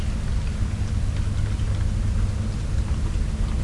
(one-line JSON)
{"title": "Chapel Fields, Helperthorpe, Malton, UK - occasional thunder ...", "date": "2019-08-04 21:15:00", "description": "occasional thunder ... SASS on a tripod ... bird calls ... starling ... background noise ... traffic etc ...", "latitude": "54.12", "longitude": "-0.54", "altitude": "77", "timezone": "Europe/London"}